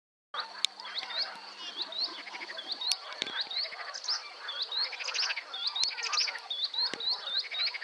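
Several birds singing in an evening chorus, one repeating a short upslurred chirp in runs of three or four, with trills and warbling from others. There is a brief dropout in the sound near the start.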